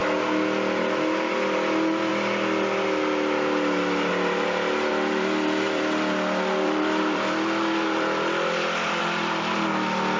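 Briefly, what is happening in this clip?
An American muscle car's engine held at high revs through a long burnout, its pitch wavering only slightly, over the hiss and screech of rear tyres spinning on asphalt.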